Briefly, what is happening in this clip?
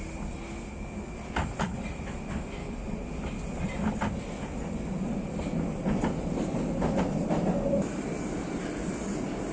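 Moskva 2020 metro train heard from inside the car as it pulls out of a station and runs into the tunnel.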